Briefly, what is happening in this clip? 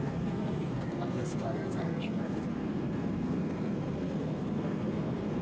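Jet airliner cabin noise in flight: a steady, even low rush of engines and airflow.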